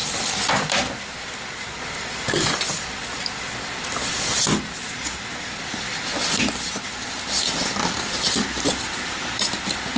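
Hands handling a paper shopping bag and a cardboard shoe box: faint rustling with several sharp taps and knocks spread through, one every second or two.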